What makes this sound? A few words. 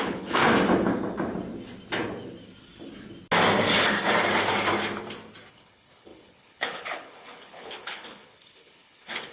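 power drill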